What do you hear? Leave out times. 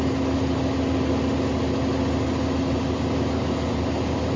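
2020 New Flyer XD60 Xcelsior articulated diesel bus running at a steady engine speed: a constant low drone with a steady hum, unchanging in pitch and loudness.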